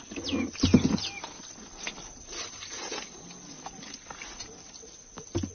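Steady high chirring of night insects, with a few short falling chirps over it. Two soft, brief sloshing thuds, about half a second in and near the end, come from a thick beaten-egg mix being poured into a plastic drum of chopped leaves.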